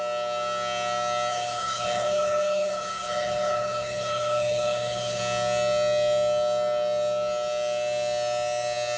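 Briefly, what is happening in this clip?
Federal Signal Thunderbolt 1000T supercharged rotating warning siren sounding a loud, steady two-tone note at full pitch.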